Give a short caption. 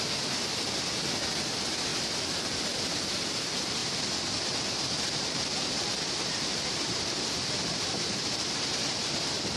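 Floodwater rushing through a barrage's open spillway gates: a steady, loud wash of churning water and spray that does not change.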